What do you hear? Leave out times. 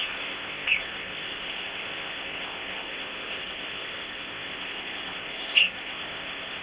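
Steady electrical mains hum on the nest camera's audio.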